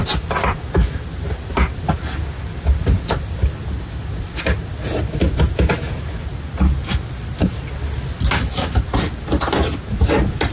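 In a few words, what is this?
jigsaw puzzle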